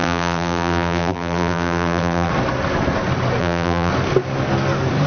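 Busy street ambience: a crowd talking with a motor vehicle running, and a low steady engine hum becoming more prominent near the end.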